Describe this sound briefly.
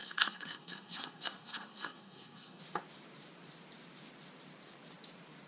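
Bristle brush scrubbing a small metal ratchet part in a pot of liquid, an irregular scratchy rasping with clicks.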